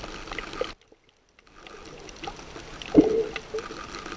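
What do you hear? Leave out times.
Underwater water noise heard through a submerged camera: irregular bubbling and swirling swells with scattered sharp knocks, and a few brief drop-outs where the sound almost vanishes.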